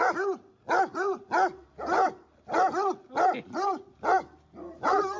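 Basset hounds barking in a steady run of short barks, about two a second, each bark rising and falling in pitch.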